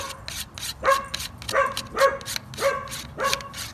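A dog barking over and over at an even pace, about one bark every half second or so.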